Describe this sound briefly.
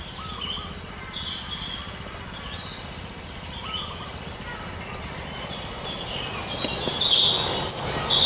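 Birds chirping: short, high calls scattered over a faint steady outdoor background.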